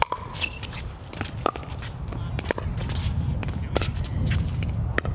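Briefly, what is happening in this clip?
Pickleball rally.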